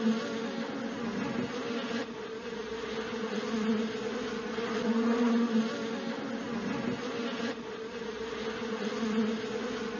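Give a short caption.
A colony of honeybees clustered on their open wax combs, humming steadily.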